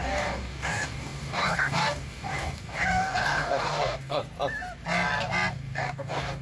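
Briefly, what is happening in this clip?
A flock of white domestic geese honking, many calls in quick runs overlapping one another.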